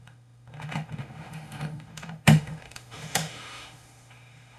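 A 3.5-inch floppy disk sliding into the slot of a Panasonic SuperDisk 240 drive: scraping as it goes in, a sharp clack about two and a half seconds in as it seats, and a second click a moment later.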